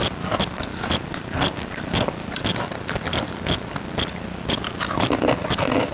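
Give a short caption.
Close-miked chewing of crunchy caramel popcorn and pretzel pieces: irregular crisp crunches and mouth sounds throughout.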